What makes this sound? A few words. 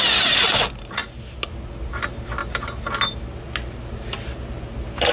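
impact wrench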